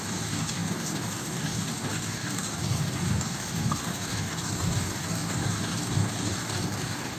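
Steady background hiss like trickling water.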